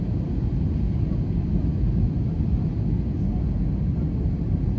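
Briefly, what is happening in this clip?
Inside an airliner's cabin during landing: a steady low rumble of the jet engines and airflow.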